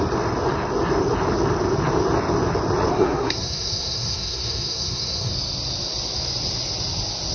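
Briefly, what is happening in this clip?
A steady hiss.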